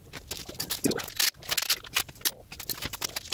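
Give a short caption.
Scattered light clicks, taps and rustles.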